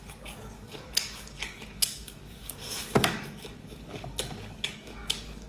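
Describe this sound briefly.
Close-miked eating.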